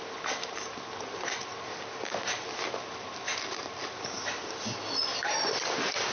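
Shar pei chewing and licking food taken from a hand: faint, scattered mouth clicks and smacks.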